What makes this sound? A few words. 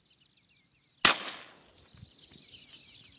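shotgun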